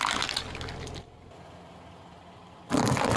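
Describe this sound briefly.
Car tyre rolling over a row of small plastic containers with yellow caps.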